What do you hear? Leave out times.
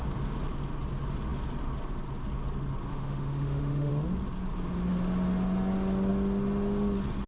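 Turbocharged 2.0-litre four-cylinder engine of a 500 bhp Mk7 Golf GTI under hard acceleration, its pitch climbing in several runs and dropping back between them as it goes up through the gears, over heavy road noise.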